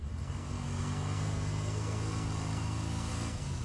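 Side-by-side UTV engine running, with a steady engine tone that holds from about half a second in until shortly before the end.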